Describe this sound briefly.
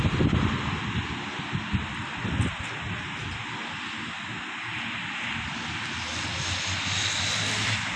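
An airplane flying over.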